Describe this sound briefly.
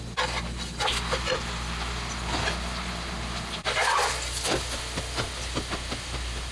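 A potato pancake frying in oil in a nonstick pan.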